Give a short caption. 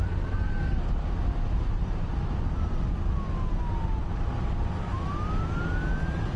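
Emergency vehicle sirens wailing, slowly rising and falling in pitch, over the steady low rumble of heavy, slow highway traffic.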